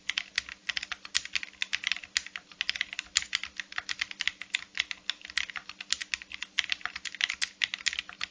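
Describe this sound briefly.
Continuous fast typing on a Monsgeek M1 mechanical keyboard with stock Akko linear silver switches, lubed stabilizers and no switch foam: first Akko CS Crystal Silver switches.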